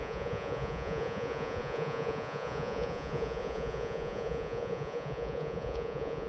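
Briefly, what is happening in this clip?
Steady rush of wind and rolling tyre noise on a bicycle-mounted action camera's microphone while riding along the road at speed, with a constant mid-pitched hum and low rumble.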